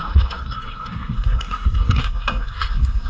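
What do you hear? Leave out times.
Underwater scuba-diving sound heard through a camera housing: low rumbling water movement swelling and easing, with scattered sharp clicks and knocks from dive gear and a faint high hum that comes and goes.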